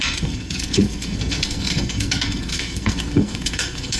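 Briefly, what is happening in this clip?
Chicken drumsticks lifted by hand out of a bowl of liquid marinade and laid on a plate: irregular wet splats, drips and small taps.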